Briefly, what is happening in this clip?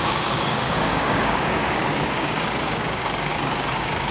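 Fire engines' diesel engines idling steadily.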